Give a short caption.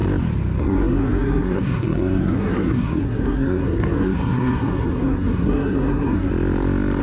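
Dirt bike engine running hard on a trail ride, its revs rising and falling again and again as the throttle is worked, over a steady rushing noise.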